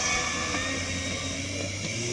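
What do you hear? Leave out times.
Brushless electric motor (Turnigy SK3 5055-430KV) of an RC Spitfire, driving a three-blade 15x8 propeller.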